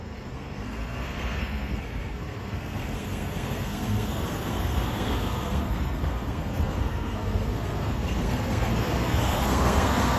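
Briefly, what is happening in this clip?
Road traffic.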